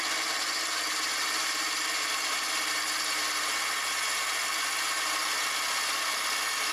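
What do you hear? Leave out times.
Milling machine running with an end mill taking a cut along a metal connecting rod, milling the shank to width. A steady machine whine with several tones over the noise of the cut.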